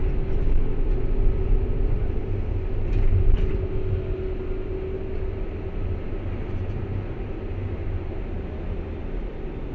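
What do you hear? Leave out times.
Ikarus 412 trolleybus heard from inside while under way: a steady low rumble of the ride.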